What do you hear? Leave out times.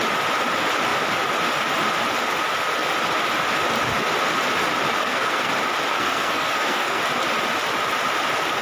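Steady rain falling, an even hiss with no breaks, with a thin steady high-pitched tone running under it.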